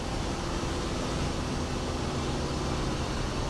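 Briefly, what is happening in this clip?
Bus engine running and road noise inside the cab while driving on a highway, a steady loud drone with the engine note shifting slightly in pitch.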